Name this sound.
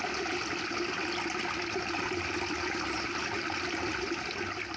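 water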